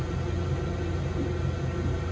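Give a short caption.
12 V, 12,000 BTU DC marine air conditioner running: a steady low hum from the compressor and blower, with a faint, thin high whine over it.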